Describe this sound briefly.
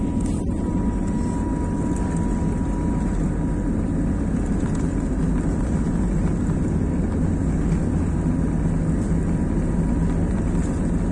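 Airliner's engines spooling up for takeoff, heard from inside the cabin.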